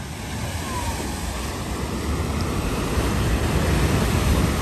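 Range Rover driving through a flooded ford, its wheels throwing up a continuous rush of splashing water that grows louder as it comes past close by.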